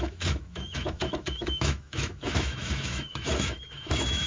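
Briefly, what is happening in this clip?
Power drill boring out a plastic pipe fitting with a 7/8-inch spade bit: the bit catches and chatters in the plastic in quick, uneven rattles.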